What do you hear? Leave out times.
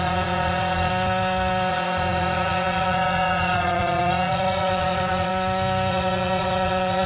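Tuned Simson two-stroke engine held at high revs during a burnout, the rear tyre spinning on the asphalt.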